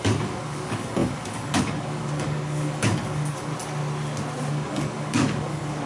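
Chalk tapping and knocking against a chalkboard as lines and tick marks are drawn: a handful of sharp, irregular taps over a steady low hum.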